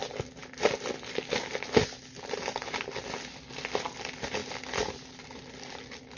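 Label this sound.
plastic bag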